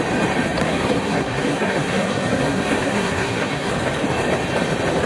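Empty coal gondolas of a freight train rolling past close by: a steady rumble and clatter of wheels on the rails.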